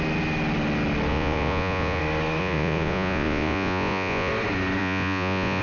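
Small single-cylinder race motorcycle engine, loud and heard from on board the bike, pulling hard under acceleration: its pitch climbs steadily and drops once at an upshift near five seconds in.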